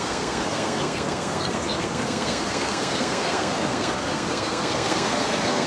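Steady wash of surf breaking on a rocky shore, with quick, high bird chirps repeating from about half a second in.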